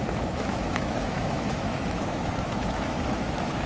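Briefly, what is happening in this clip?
Steady rush of a swollen, fast-flowing river in flood, with rain falling.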